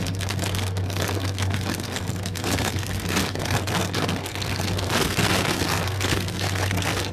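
Clear plastic packaging crinkling and crackling as it is handled around a tray of small plastic paint pots, with dense irregular crackles throughout, loudest about five to six seconds in.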